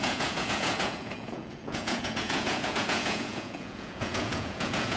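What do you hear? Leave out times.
Norfolk Southern double-stack intermodal freight train passing close by.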